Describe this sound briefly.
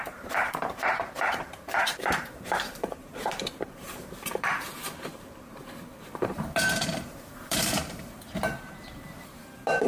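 Kitchen knife chopping vegetables on a cutting board.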